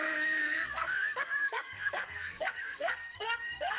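Laughter: a run of short 'ha' syllables, each falling in pitch, about three to four a second.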